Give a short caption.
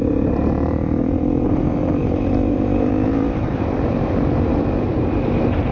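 Honda CRF250L dirt bike's single-cylinder four-stroke engine running while the bike is ridden.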